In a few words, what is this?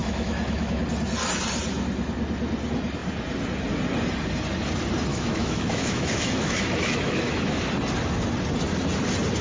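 freight train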